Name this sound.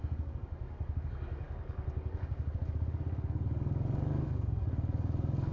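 motorcycle engine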